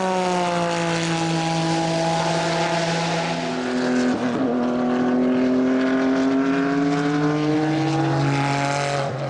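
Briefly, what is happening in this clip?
Porsche 996 GT3 RSR race car's flat-six engine at racing speed, its pitch climbing and dropping sharply again and again with gear changes and stepping down on downshifts, across several passes.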